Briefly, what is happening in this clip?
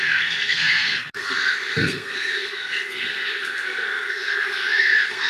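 Black-headed gull colony calling: many harsh, arched calls overlapping and repeating.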